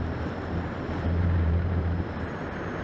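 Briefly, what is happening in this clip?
Rushing airflow over the onboard camera of a Finwing Sabre electric RC plane.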